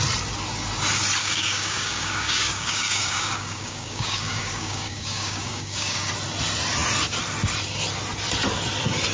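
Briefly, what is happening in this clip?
Henry canister vacuum cleaner running steadily with a low motor hum, its crevice nozzle sucking at a rubber van floor mat.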